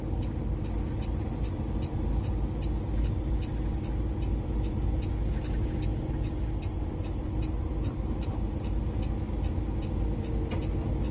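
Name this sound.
truck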